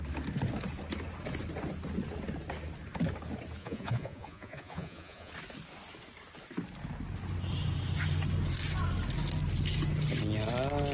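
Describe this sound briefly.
A goat herd moving about and feeding, heard as scattered sharp knocks and clatter.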